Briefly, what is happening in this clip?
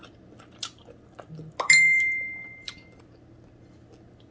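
Chewing and crunching of crispy fried matambaka fish eaten by hand, with irregular crisp crunches and mouth clicks.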